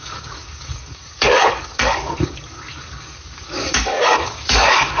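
A utensil scraping and knocking against a metal pan while stirring and turning saucy fries and melting cheese: about five separate scrapes and knocks, the loudest near the end.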